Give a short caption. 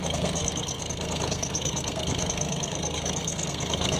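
Farmall H tractor's four-cylinder engine running steadily under load, turning a long flat drive belt to a dike pump.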